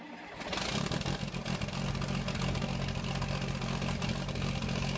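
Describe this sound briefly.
A large V-type diesel engine runs steadily and loudly.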